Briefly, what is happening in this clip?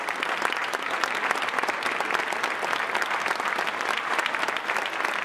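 Audience applauding.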